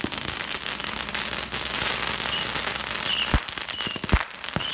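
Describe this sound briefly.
Firecrackers going off on the ground in a steady crackle of rapid pops, with many louder single bangs throughout.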